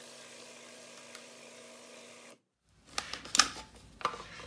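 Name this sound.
food processor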